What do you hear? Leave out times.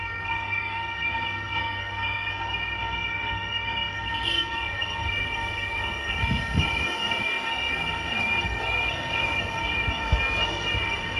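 Railway level crossing warning bells sounding as an electric train approaches.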